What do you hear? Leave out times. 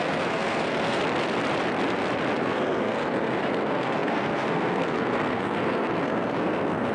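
Wind blowing across the camera microphone: a steady rushing noise without a break.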